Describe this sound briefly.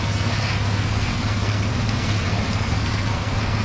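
International Harvester 1256 tractor's turbocharged six-cylinder diesel running steadily under load with a strong low drone, together with the noisy whirr of a PTO-driven International 40 flail stalk chopper shredding standing corn stalks.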